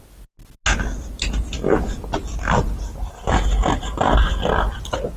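Hands being wiped with a paper towel: a run of irregular rustling swishes that starts about a second in.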